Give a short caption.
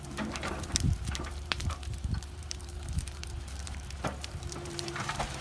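Brush and stump fire crackling and popping with scattered sharp snaps, over the steady low running of a compact excavator's diesel engine.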